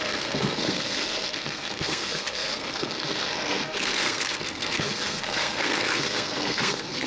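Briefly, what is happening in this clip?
Wrapping paper being ripped and crumpled off gift boxes by hands tearing frantically: a dense crackling rustle broken by sharper tears.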